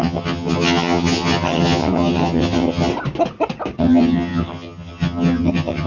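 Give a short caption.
Backyard chickens calling.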